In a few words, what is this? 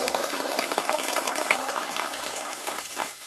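running water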